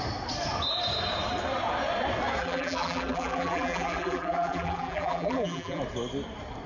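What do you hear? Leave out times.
Basketball game sound in an echoing gym: a crowd of voices calling out continuously, with a basketball bouncing on the hardwood floor.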